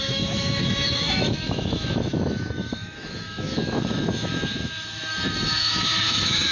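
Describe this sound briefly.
TSA Infusion 600N Pro nitro model helicopter's engine and rotors running hard in flight, the pitch rising and falling over and over as it manoeuvres.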